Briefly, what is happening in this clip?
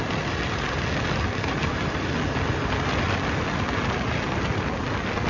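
Yamaha Grizzly 700 ATV running at a steady trail-riding speed: its engine runs evenly under a steady rush of wind and tyres on a dirt track.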